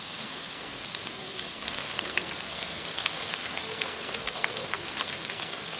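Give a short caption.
Handmade battered fritters deep-frying in hot oil: a steady, rain-like sizzle full of small crackles.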